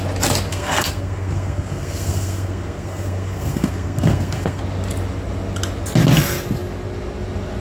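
Scattered clicks and light knocks from a fiber stripper and drop cable being picked up and handled on a cutting mat. The loudest is a quick double knock about six seconds in.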